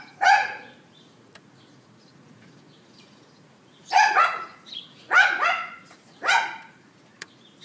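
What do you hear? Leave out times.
A small dog yapping: about ten short, sharp barks, singly and in quick twos and threes.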